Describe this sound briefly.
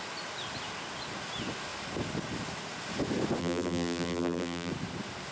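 River whitewater rushing over a weir or rapid, a steady hiss.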